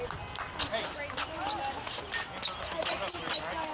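Indistinct voices of players and spectators talking and calling out around a youth baseball field, with scattered sharp clicks and taps.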